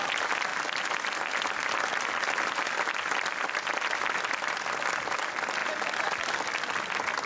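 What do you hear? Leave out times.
Large outdoor audience applauding a brass band.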